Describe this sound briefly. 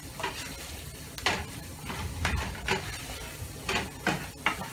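Onions and bell pepper sizzling in oil and flour in a frying pan while a spoon stirs and scrapes them.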